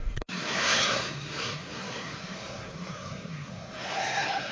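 FPV racing quadcopter's brushless motors and props whining, the pitch sweeping up and down as the throttle changes, louder in two surges. It starts about half a second in, after a low hum.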